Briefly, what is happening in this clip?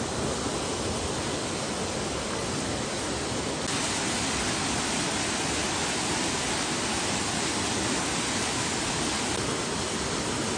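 Mountain stream rushing steadily over its bed.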